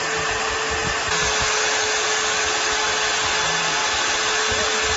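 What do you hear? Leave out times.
710-watt router spindle of a desktop CNC running at a steady speed as a 15-degree V-bit engraves a shallow 0.5 mm pass in walnut: a steady whirring hiss with a faint constant tone.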